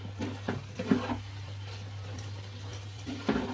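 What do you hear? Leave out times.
Wooden spatula stirring cooked vegetables in a non-stick kadai, with irregular scrapes and taps against the pan over a faint sizzle.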